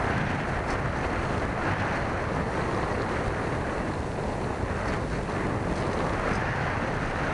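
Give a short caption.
Steady rush of wind noise over the microphone of an onboard camera riding on a Multiplex Easystar RC plane in flight.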